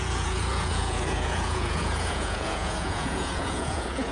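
Farm tractor's diesel engine running steadily as the tractor drives along, a low rumble.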